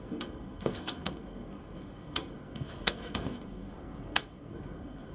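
Stiff cardstock being folded and pressed along its score lines on a plastic scoring board: a series of sharp, irregular clicks and taps, about eight in all.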